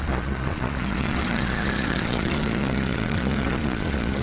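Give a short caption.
Racing kart engine running hard, heard from the driver's seat.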